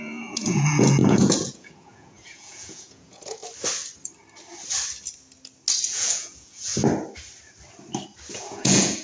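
Wires and a wall receptacle being pushed by hand into a metal electrical box: scattered scrapes, rustles and clicks, with one louder, longer scraping sound about half a second in.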